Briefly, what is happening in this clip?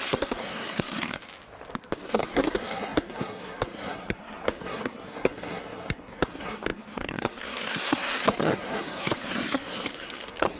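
Fireworks going off without a break: a dense run of bangs and crackling from aerial shells and rising comets, one after another.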